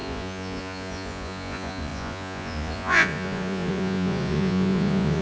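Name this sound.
duck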